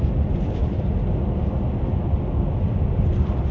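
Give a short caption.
Steady low road rumble inside a moving car, with no change in level.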